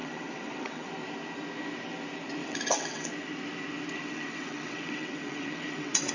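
Metal pot clinking and wet squelching as raw sheep head and leg pieces are handled in a stainless steel pot. There is a sharp clink about two and a half seconds in and a few more near the end.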